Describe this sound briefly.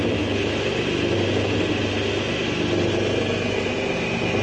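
Small metal lathe running steadily with a motor hum while a cutting tool is held against a spinning block of meerschaum, scraping it into shape.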